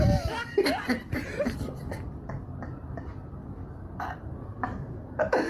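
A man's stifled laughter: chuckles and snorts through a hand held over his mouth, opening with a low thump and dying down to near quiet in the middle before his voice returns near the end.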